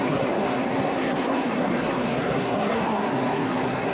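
Steady bubbling and splashing of aeration air lines churning the water in plastic tubs of a betta fish setup, over a faint steady low hum.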